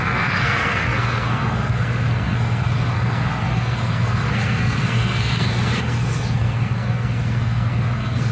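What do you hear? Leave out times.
New Holland CX8070 combine harvester running steadily while harvesting barley: a constant low diesel drone with a hiss above it.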